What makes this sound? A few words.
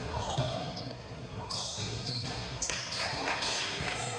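basketball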